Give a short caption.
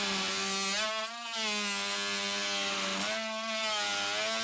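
TackLife 12-volt cordless oscillating multi-tool sawing lengthwise through a thick wooden block.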